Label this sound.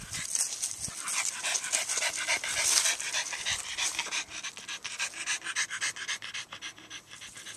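dog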